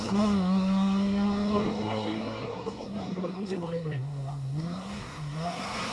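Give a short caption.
Several small four-cylinder rally cars, Peugeot 106s among them, driving hard one after another.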